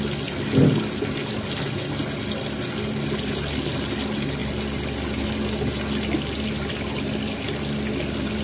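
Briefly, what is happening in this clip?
Steady trickling, running-water noise with a low steady hum beneath it.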